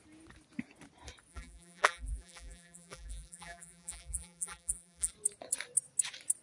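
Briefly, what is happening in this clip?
Dry brush and twigs crackling and snapping as someone climbs through bushes.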